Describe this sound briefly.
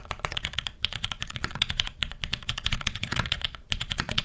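Continuous typing on a KMG TKL custom mechanical keyboard: a full-aluminium plate in sandwich mount with Gateron X switches lubed with Krytox 205g0, topped with CRP keycaps. The result is a dense, even stream of crisp keystroke clacks.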